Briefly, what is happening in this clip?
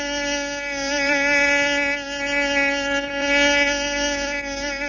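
Mosquito buzzing in flight: one continuous, steady-pitched whine of beating wings that swells and dips slightly in loudness.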